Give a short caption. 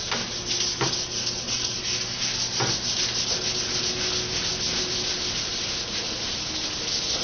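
Hand wet-sanding of a clear urethane coat on a wooden glove box door with 500-grit wet/dry sandpaper.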